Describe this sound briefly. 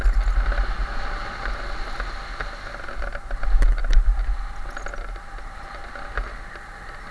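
Wind buffeting the microphone of a helmet-mounted camera during a paraglider launch and takeoff.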